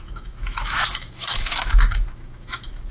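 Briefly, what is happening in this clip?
Release liner being peeled off strips of double-sided adhesive tape on a chipboard cover, giving a run of soft, irregular crackles and ticks.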